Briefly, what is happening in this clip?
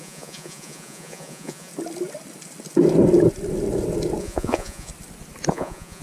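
Underwater sound picked up by a submerged action camera: a faint steady crackle of small ticks.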